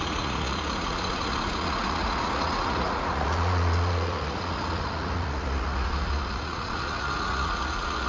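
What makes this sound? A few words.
traffic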